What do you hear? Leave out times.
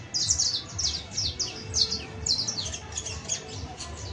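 Saffron finch (canario criollo) singing without a break.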